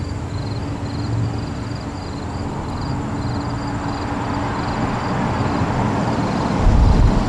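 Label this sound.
insect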